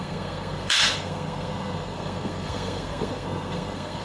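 Clapperboard sticks snapped shut once, a single sharp clap about a second in, the slate's sync mark for the take.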